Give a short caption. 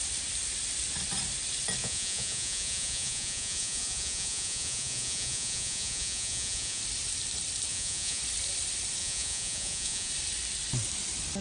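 Chicken leg quarters sizzling on the hot grates of a preheated gas grill as they are basted with chicken oil and melted butter.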